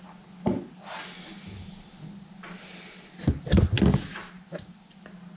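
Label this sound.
tabletop handling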